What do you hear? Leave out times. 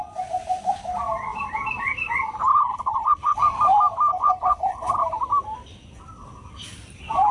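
Bangkok-bred zebra doves (perkutut) cooing: phrases of quick, rolling notes repeated again and again, with short pauses between.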